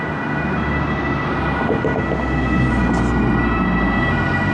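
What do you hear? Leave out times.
German two-tone emergency sirens (Martinhorn) on a fire service convoy and ambulances, several sounding at once and out of step as the vehicles pass.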